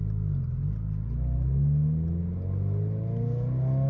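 2022 Toyota GR86's 2.4-litre flat-four boxer engine heard through an aftermarket cat-back exhaust, pulling under throttle. Its pitch climbs, eases off briefly a little past halfway, then climbs again.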